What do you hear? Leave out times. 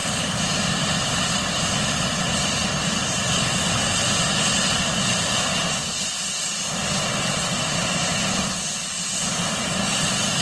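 Airbus H145 helicopter's twin turboshaft engines running on the ground, a steady turbine whine with several high tones held over a loud, even roar.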